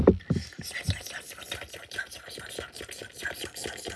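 Slime being handled and stretched by hand: a quick, irregular run of small wet clicks and crackles, after a few louder knocks in the first second.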